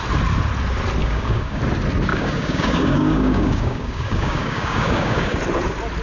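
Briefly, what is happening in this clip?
Wind buffeting the microphone over the steady wash of sea waves against a small outrigger fishing boat.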